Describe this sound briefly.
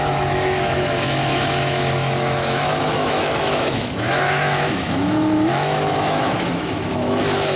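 Lifted 4x4 mega truck's engine running hard at high revs as the truck drives through a mud pond, with its big tyres churning mud and water.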